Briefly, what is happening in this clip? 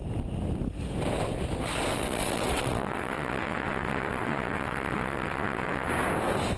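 Wind buffeting a GoPro's microphone in paraglider flight.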